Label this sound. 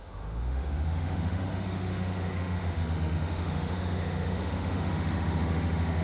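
diesel train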